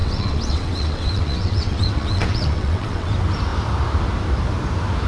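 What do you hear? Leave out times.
Outdoor harbour ambience: a steady low rumble.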